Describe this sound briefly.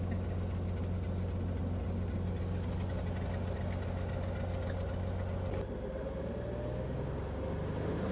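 Single-engine floatplane's piston engine and propeller, heard from inside the cabin. It runs steadily at low power.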